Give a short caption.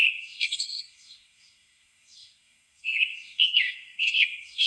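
American robin singing: about six bouts of short whistled phrases, several notes each.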